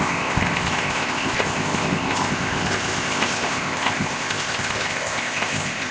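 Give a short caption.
Small engine of a motorized rail trolley running steadily, with the trolley rattling along the rails and a few sharp clicks.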